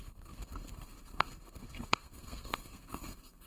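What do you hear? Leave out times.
Close-miked handling sounds.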